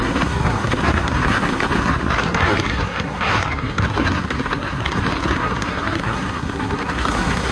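Honda Foreman 500 ATV's single-cylinder engine running under way, heavily buffeted by wind noise on the microphone.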